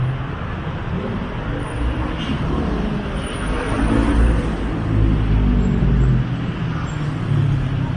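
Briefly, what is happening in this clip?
City road traffic: cars and buses passing in a steady noise.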